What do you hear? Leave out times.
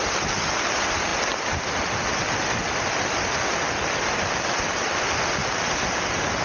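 Steady rain falling on a tarp overhead, with gusts of wind buffeting the microphone.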